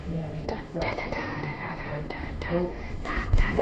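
A person whispering faintly, with a louder breathy rush near the end.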